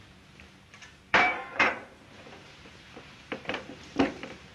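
Kitchen dishes and pans clattering: about six sharp knocks and clinks, the loudest a little over a second in.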